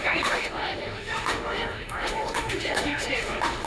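Pickleball paddles striking a hollow plastic ball during a rally: about five sharp, hollow pops at irregular spacing. Faint voices sound underneath.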